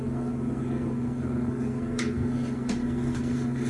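A steady low hum with a few fixed low tones, like a small motor or electrical hum, with two faint light ticks about halfway through.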